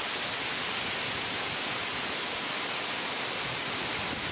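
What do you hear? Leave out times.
Waterfall rushing, a steady even noise of falling water.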